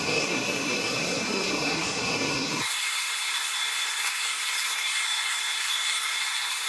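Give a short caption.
CNC vertical milling machine running its program, its spindle and end mill cutting a white plastic block. It makes a steady mechanical whine with several constant high tones over a rushing noise.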